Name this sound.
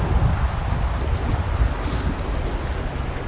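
wind noise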